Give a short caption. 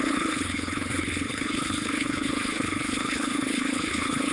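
Quad (ATV) engine running steadily at an even pace as it rides along gravel and leaves.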